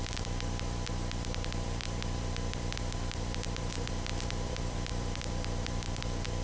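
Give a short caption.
Cessna 152's four-cylinder Lycoming engine in steady flight, a constant low drone heard through the cockpit intercom audio, with frequent static clicks and crackle over it.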